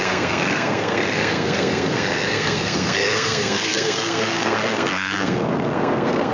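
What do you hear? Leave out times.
Dirt bike engine held at steady revs through a long wheelie, its pitch rising and falling slightly with the throttle.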